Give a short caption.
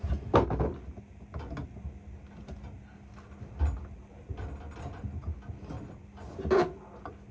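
Irregular knocks, clicks and rattles of hands and tools working on the copper refrigerant lines in a furnace cabinet.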